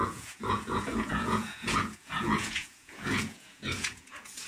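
Livestock making short, low grunting sounds, repeated about twice a second.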